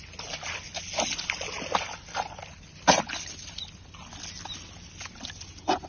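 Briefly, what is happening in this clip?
Bare hands digging into a mud crab burrow in waterlogged paddy soil: irregular wet squelches, slaps and scrapes of mud.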